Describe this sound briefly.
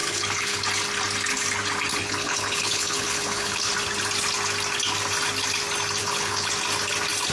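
Steady bubbling and trickling of water in a goldfish tank, from its air line and filter, over a steady low electric hum of the pump.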